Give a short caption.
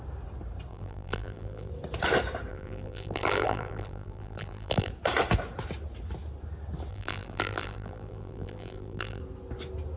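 Pickleball rally.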